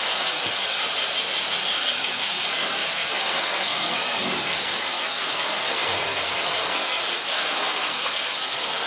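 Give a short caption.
A polar bear splashes in pool water while it wrestles a plastic drum, with several short dull knocks of the drum.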